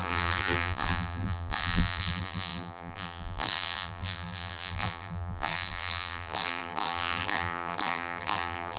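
Firewood being chopped: about a dozen sharp wooden cracks at an irregular pace, roughly half a second to a second and a half apart.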